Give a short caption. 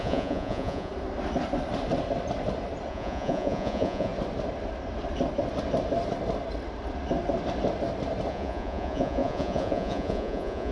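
Russian Railways passenger coaches rolling past, with a steady rumble and the wheels clacking over the rail joints in a repeating rhythm.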